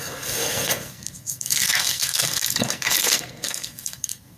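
Plastic wrapper of a Topps baseball-card pack crinkling as it is handled: a faint crackle in the first second, then louder irregular bursts of crinkling from about one and a half to three and a half seconds in.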